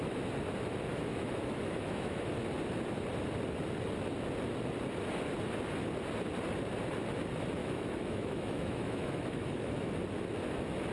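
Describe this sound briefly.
Airborne XT Tundra ultralight trike in cruising flight: the steady run of its engine and pusher propeller mixed with a constant rush of wind over the wing-mounted microphone, unchanging throughout.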